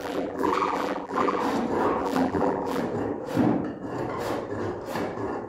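Rhythmic scraping strokes, nearly three a second, like a hand tool rasping or filing at a workpiece.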